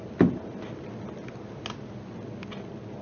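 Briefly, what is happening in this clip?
Common kingfisher beating a small fish against a wooden branch: several sharp knocks.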